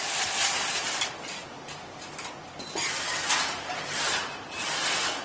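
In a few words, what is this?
wire mesh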